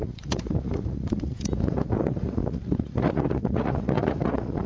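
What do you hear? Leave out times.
Steady wind buffeting the microphone, broken by a few sharp 5.56 rifle reports.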